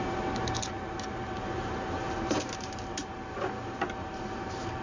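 Small clicks and scrapes of a screwdriver on tiny screws and the plastic shell of a cheap wireless mouse as it is handled, with a quick cluster of clicks about halfway through, over a steady background hum.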